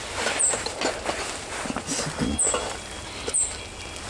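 Metal spatula scraping and tapping on the grate of a small charcoal grill as a cooked pizza is worked loose and lifted off: a few light, scattered scrapes and clicks.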